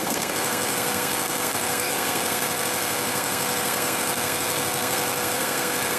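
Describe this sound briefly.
Kitchen tap water running and splashing onto tie-dyed shirts in a sink, rinsing out excess dye.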